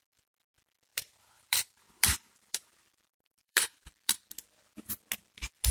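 Footsteps on a hard concrete floor: scattered short taps and scuffs with silent gaps, growing denser and louder near the end.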